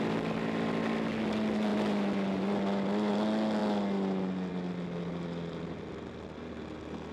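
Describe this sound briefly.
1962 Matchless G50's single-cylinder four-stroke racing engine running hard at speed. The engine note wavers and jumps in pitch several times.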